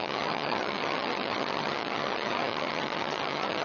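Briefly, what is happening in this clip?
Steady rain falling: an even hiss with no let-up.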